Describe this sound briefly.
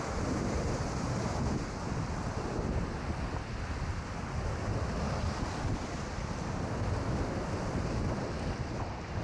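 Whitewater rushing steadily around a raft on a class III river, with wind buffeting the microphone.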